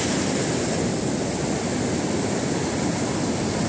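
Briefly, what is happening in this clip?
Ocean surf breaking on a beach.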